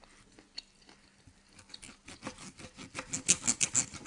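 Close-up eating sounds of a rib steak: chewing mixed with knife-and-fork cutting on a wooden board. A few scattered clicks give way about halfway through to a fast run of clicks, loudest near the end.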